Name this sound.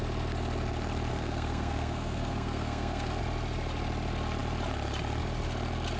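tractor engine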